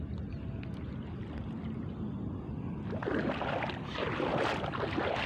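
Low wind rumble, then from about two and a half seconds in, irregular splashing of a hooked snakehead thrashing at the water's surface as it is drawn toward the bank.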